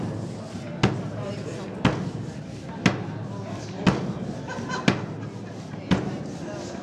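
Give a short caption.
Hand ink roller rolled back and forth over a lithographic stone, inking it.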